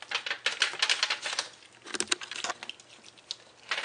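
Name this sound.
piglet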